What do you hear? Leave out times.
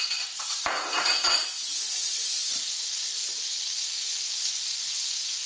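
Butter sizzling as it melts in a hot frying pan, a steady hiss.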